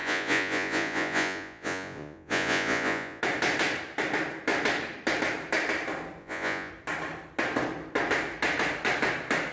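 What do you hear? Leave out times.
Aluminium 'mão amiga' interlock profile on a glass door leaf being knocked repeatedly to press it tight against the glass and close the gap between leaves.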